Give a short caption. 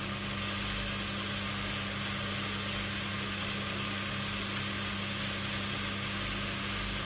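AL960B metal lathe running steadily while a twist drill in the tailstock bores the tapping hole into the turning steel workpiece, with a constant low motor hum under the cutting noise.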